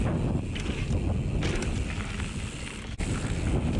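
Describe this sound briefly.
Wind rushing over the microphone of a mountain bike rider's action camera while riding a dirt and gravel singletrack, with tyre crunch and short rattles from the bike over bumps.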